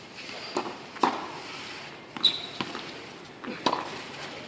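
Tennis balls being struck by rackets and bouncing on a hard court: about five sharp knocks, irregularly spaced.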